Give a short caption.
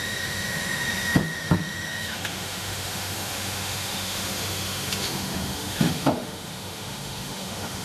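Automated sheet-metal bending machine running through its cycle.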